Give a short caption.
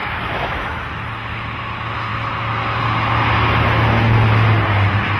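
Highway traffic passing.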